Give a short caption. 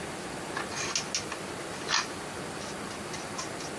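Light, scattered clicks and taps from handling a plastic model boxcar and a paintbrush.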